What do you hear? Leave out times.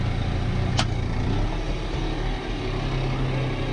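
New Holland TT4.65 tractor's diesel engine running steadily under load while pulling a mounted plough, heard from inside the cab.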